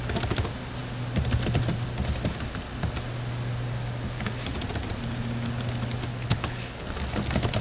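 Typing on a computer keyboard: several short bursts of keystrokes over a low steady hum.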